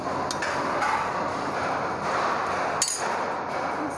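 Stainless-steel serving spoons, pots and compartment plates clinking and knocking, with a sharp metal knock about three seconds in, over a steady background din.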